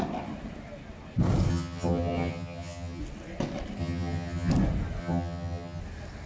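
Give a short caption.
Padel rally.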